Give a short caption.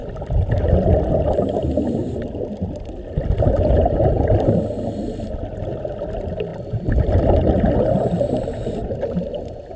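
Scuba divers breathing through their regulators, heard underwater.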